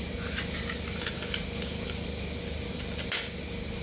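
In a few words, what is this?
toy truck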